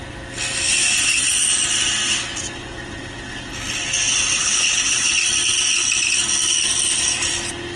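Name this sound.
scroll saw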